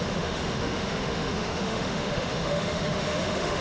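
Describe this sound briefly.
Electric ducted fans of an RC F-14 Tomcat model in flight: a steady whine over a rushing noise.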